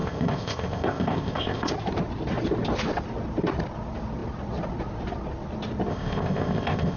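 Hands working a camera cable and car trim: irregular light clicks, taps and knocks, the sharpest about one and a half and three and a half seconds in.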